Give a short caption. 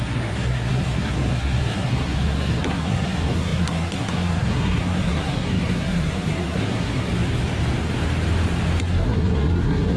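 Automatic scooter's engine running on the move, its pitch rising and falling with the throttle, under wind and road noise.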